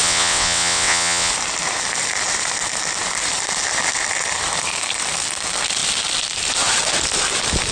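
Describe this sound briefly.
Steak, with potato and onion slices, sizzling and crackling on a fire-heated flat stone.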